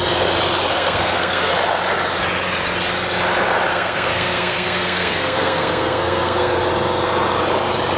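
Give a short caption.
Spray foam rig running steadily while the spray gun applies open-cell foam: a constant machine hum with the hiss of the spray.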